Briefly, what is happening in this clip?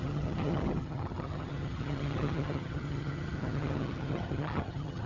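Motorcycle engine running while riding, with steady wind noise buffeting the microphone.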